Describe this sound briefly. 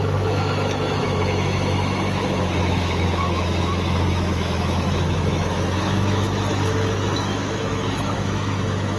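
Heavy construction machine's engine running steadily under load.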